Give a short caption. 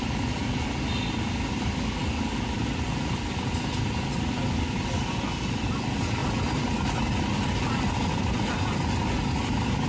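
A steady low rumble with a faint constant hum, and voices in the background.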